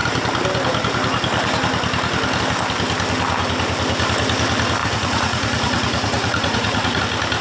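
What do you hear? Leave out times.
Vintage John Deere tractor engine running at a steady low speed as it pulls a loaded hay wagon past, with a fast, even chugging pulse.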